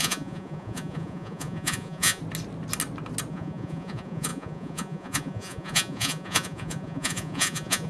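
A Haag-Streit slit lamp's freshly greased rotary diaphragm selector being turned by hand, giving a run of small sharp clicks at irregular spacing, about three or four a second, as it is checked for turning freely after a tension adjustment.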